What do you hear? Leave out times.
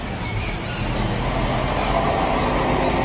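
Street traffic.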